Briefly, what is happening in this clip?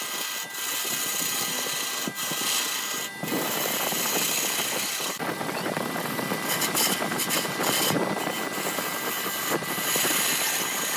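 A turning tool cutting a glued-up bamboo-chopstick blank spinning on a wood lathe: a steady rasping hiss of the cut, peppered with many sharp ticks as the tool meets the bamboo, over a thin steady whine from the lathe.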